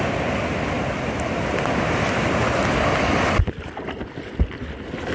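Breaking surf washing around a kayak in the shallows, a steady rush of sea noise. About three and a half seconds in it cuts to quieter open water with a few low thumps, the loudest near the end.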